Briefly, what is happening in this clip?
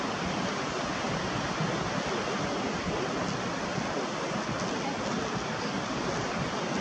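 Steady rushing noise of wind and sea, with no distinct events.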